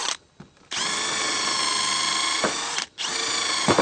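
Bosch GSB 185-LI 18 V cordless drill, hammer mode off, boring into a wooden board with a multi-material bit. Its motor whine runs in three bursts, stopping briefly about half a second in and again about three seconds in, with a sharp knock near the end.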